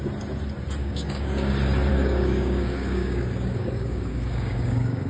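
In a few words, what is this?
vehicle engine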